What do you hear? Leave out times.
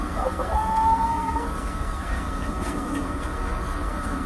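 Chickens making drawn-out calls.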